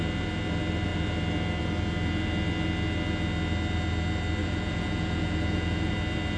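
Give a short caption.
Steady, unchanging hum made of many held tones, with a strong low drone underneath and no breaks or separate events.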